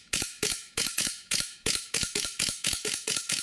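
KWC Desert Eagle .50AE gas blowback airsoft pistol firing a rapid string of sharp shots on green gas, each with the clack of the metal slide cycling. The shots come about five a second and crowd closer together toward the end.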